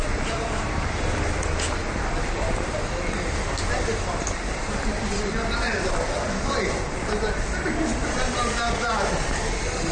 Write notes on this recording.
Mercato Vucciria, h11.00 22/01/2010 (romanlux)